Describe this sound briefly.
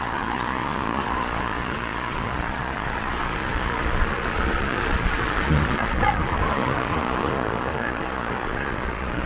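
City street ambience.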